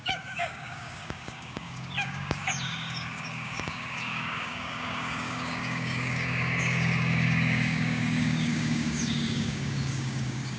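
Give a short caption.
Birds calling: many short chirps.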